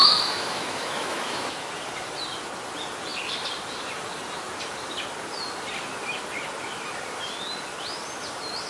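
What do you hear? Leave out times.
Oriental magpie robin singing.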